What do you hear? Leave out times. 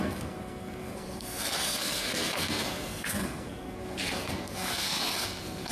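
Thin plywood sheets being slid and flipped over a stack: repeated swishing scrapes of wood sliding over wood, with sharp slaps and knocks as sheets drop onto one another.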